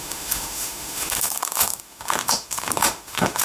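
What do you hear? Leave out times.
Clear slime packed with foam balls being squeezed, kneaded and stretched by hand, giving dense, irregular wet clicks and crackles. The slime is freshly made and still sticky on the fingers.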